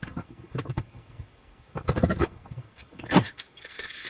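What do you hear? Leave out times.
Light clicks, knocks and scrapes of hands handling the metal magnet strips of a planar loudspeaker panel and fitting spring clamps to hold the reglued magnets.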